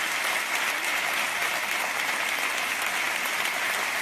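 A large audience applauding, dense and steady clapping throughout.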